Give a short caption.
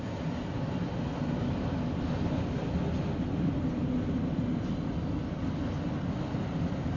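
Empty autorack cars of a CSX freight train rolling steadily past, heard from inside a car.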